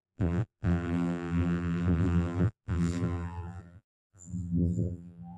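Low rumbling vehicle noise at slow speed, cut by several brief dropouts to total silence. It dies away around three and a half seconds in and comes back more unevenly, with a few sharp jolts.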